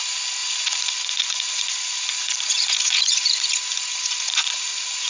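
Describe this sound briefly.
Scattered clicks and small rattles of hard plastic as a steering column switch module, with its stalks and clock spring, is handled and taken apart by hand.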